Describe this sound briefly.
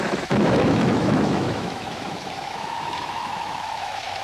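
Rain-and-thunder storm sound.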